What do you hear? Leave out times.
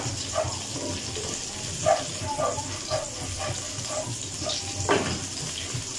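Chopped garlic sizzling gently in hot oil in a kadai as it is stirred with a spatula: a steady hiss with small crackles, and two sharper clicks.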